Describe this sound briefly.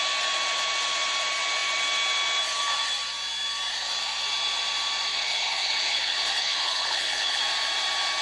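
Handheld hair dryer running steadily, blowing air across wet acrylic paint.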